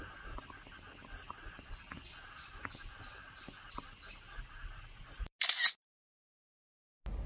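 Outdoor ambience with an insect chirping steadily, a high tone pulsing roughly once every three-quarters of a second, over a low rumble with scattered small ticks. About five and a half seconds in it cuts off after a brief burst, then after a second or so of dead silence the steady road noise inside a moving car begins.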